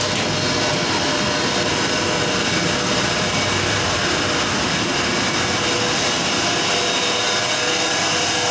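Steady whir of the EP20 electric locomotive's machine-room equipment running, a loud even noise with several steady hums through it. It rises as the camera enters the equipment corridor.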